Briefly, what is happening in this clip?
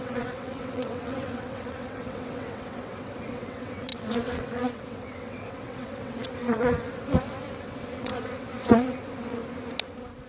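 Steady hum of a large mass of European honeybees at a hive entrance, with louder buzzes now and then as single bees come close.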